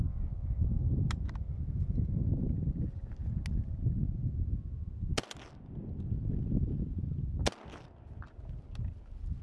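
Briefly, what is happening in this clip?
A jon boat's motor running with a steady drone as the boat pushes through brush.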